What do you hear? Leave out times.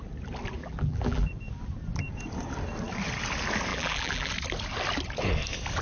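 ProBoat SonicWake 36" RC deep-V boat running on the water: a continuous rush of water and hull noise with repeated short surges.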